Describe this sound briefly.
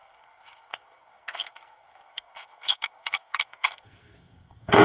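A thin metal pick clicking and scraping against the hard plastic of an electric kettle's lid while a screw cover is pried out, in short irregular clicks.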